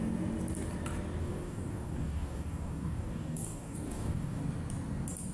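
Steady low room hum with a few short clicks, about a second in and twice more later on.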